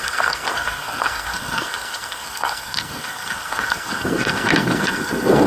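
Mountain bike rattling and clattering down a rocky dirt trail, with scattered sharp knocks from the wheels hitting stones, the loudest about four seconds in.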